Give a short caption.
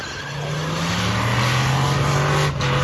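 Pickup truck doing a burnout, its engine revving up and falling back again and again over the screech of spinning tyres.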